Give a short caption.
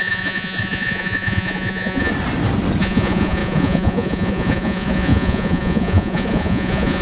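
Freight train of covered hoppers and tank cars rolling past: a steady, loud rumble of steel wheels on rail.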